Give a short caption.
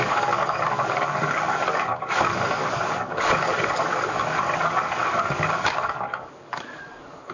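Motorized drain-cleaning machine running in three long stretches with short stops between them, as its cable works into a blocked drain pipe.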